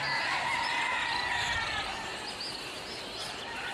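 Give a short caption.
Several roosters crowing, their calls overlapping.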